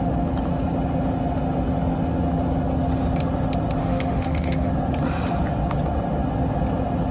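Steady low hum of an idling engine, unchanging throughout, with a few faint clicks about three to five seconds in and a brief rustle just after.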